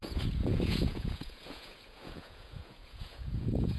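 Wind buffeting the camera's microphone outdoors: an uneven low rumble that surges through the first second, dies down, and surges again near the end.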